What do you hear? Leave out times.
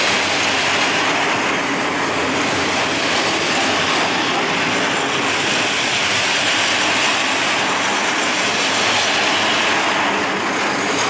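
Freight train of ECCO Box container wagons rolling past close by: the loud, steady noise of wagon wheels running over the rails.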